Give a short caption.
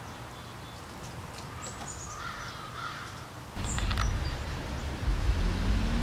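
Crows cawing in a few short series over quiet woodland ambience.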